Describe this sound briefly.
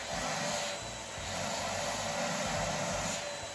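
Canister vacuum cleaner running with a steady sound.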